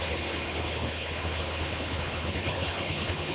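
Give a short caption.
Large band sawmill running steadily, its blade sawing lengthwise through a big trembesi (rain tree) log.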